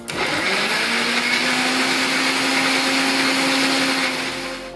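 Preethi Blue Leaf Platinum mixer grinder running with its filter juice jar, blending peeled oranges into juice. The motor spins up with a rising whine, runs steady and loud, and switches off just before the end.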